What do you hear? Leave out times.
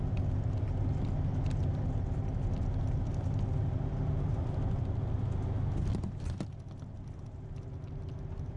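Engine and road noise inside a moving bus.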